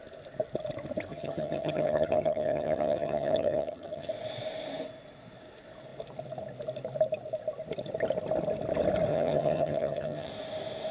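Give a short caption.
Scuba diver breathing through a regulator: short hissing inhalations alternating with longer stretches of exhaled bubbles, about five breaths.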